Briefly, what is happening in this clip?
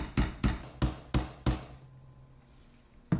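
Ball-peen hammer tapping a steel retaining pin into the drive gear on a tractor distributor shaft held in a vise.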